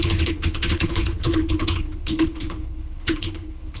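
Typing on a computer keyboard: a fast run of keystrokes for about two seconds, then slower scattered key presses with a short pause before the last few.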